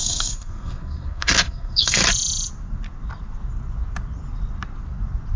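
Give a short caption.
Single camera shutter clicks, four of them spread through the stretch, which are the loudest sounds. A bird gives three short, high, buzzy calls in between, over quiet outdoor background.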